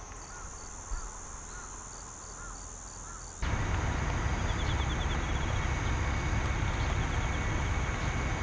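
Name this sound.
insect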